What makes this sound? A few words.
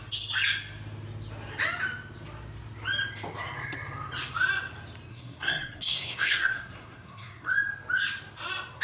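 marmoset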